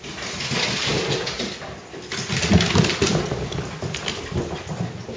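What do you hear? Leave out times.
A Bengal cat and a Corgi scampering across a hardwood floor and rugs.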